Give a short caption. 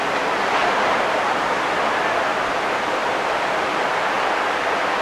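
Steady, even wash of ocean surf breaking on a sandy beach.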